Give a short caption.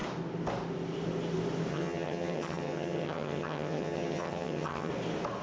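Meat cleaver chopping duck on a thick wooden chopping block.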